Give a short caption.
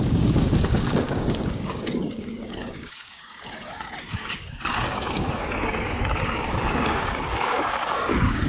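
Wind rushing over the bike-mounted microphone and tyres rolling over a dry dirt forest trail as a hardtail e-mountain bike rides downhill.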